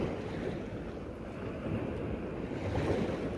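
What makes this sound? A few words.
waves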